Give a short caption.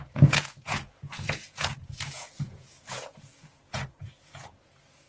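Icee slime with marshmallow beads being squeezed, poked and pressed by hand against a hard surface: irregular sticky crackles, clicks and small pops, some with a soft thud as the hand presses down.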